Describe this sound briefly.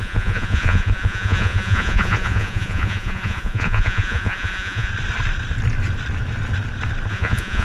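Mountain bike rolling fast down a dirt and gravel trail, heard from a helmet-mounted camera: wind buffeting the microphone over a low rumble from the tyres and frame, with frequent clicks and rattles as the bike runs over stones.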